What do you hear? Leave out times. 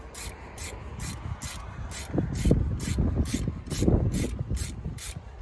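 Hand ratchet with a 10 mm hex bit clicking in a steady series as it is worked back and forth to loosen a bolt on a turbocharger.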